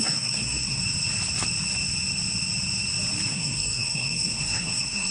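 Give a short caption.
Insects singing steadily in one unbroken high-pitched tone, over a steady low rumble.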